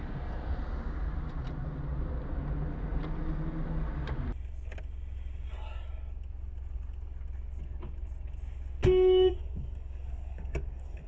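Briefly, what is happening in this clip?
Road and engine rumble heard from inside a moving car.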